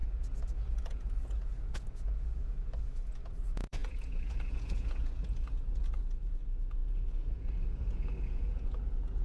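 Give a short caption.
Car interior noise while driving slowly: a steady low engine and road rumble heard from inside the cabin.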